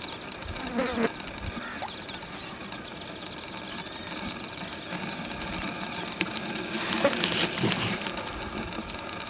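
Wetland ambience full of many short, high chirps and peeps in overlapping succession. There is a brief louder burst about a second in and a louder, noisier stretch about seven to eight seconds in.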